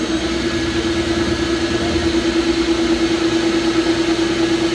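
Handheld power drill running at a steady speed, a loud, even motor whine with a hiss over it.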